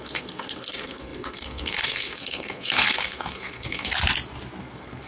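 Foil wrapper of a Magic: The Gathering booster pack being torn open and crinkled by hand: dense crackling for almost five seconds, loudest about two and a half seconds in, then it stops.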